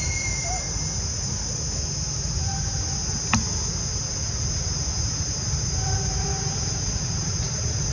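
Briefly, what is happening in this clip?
Steady high-pitched insect chorus.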